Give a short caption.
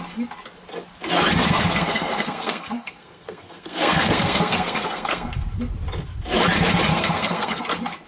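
Craftsman 8 hp snowblower engine being pull-started over and over without catching.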